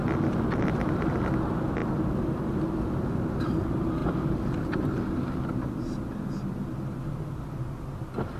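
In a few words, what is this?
car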